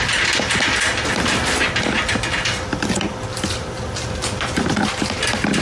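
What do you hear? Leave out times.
Irregular metal clicks, knocks and scraping as a 1-inch bolt is worked through the panel-to-panel connector at the base of two metal wall-panel frames, with a few sharper knocks spread through.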